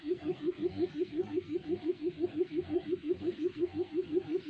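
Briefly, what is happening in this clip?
A buttonquail's low booming call: one long, even run of fast low hoots that swells in loudness.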